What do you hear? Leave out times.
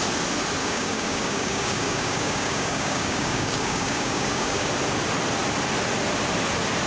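Krantz stenter frame running in production: a loud, steady rushing noise from the machine and its drying chambers, with no rhythm or separate knocks.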